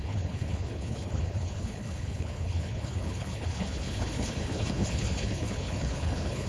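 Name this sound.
freight train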